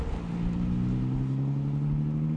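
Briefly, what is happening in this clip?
Muscle car engines revving and accelerating hard in several separate loud pulls, the engine note rising and falling, with quieter running between the pulls.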